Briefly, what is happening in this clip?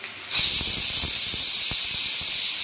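Pressure cooker on a gas flame letting off steam through its weighted whistle.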